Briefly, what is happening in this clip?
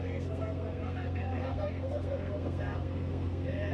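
Single-engine jump plane's piston engine and propeller droning steadily inside the cabin during the climb to altitude, with a voice over it.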